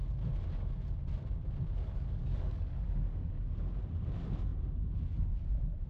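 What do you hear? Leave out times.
Heavy rain drumming on a car's roof and windscreen, heard from inside the cabin over a deep, steady rumble from the moving car.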